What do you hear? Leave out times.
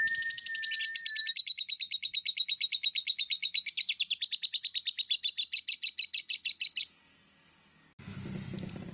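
Lovebird ngekek.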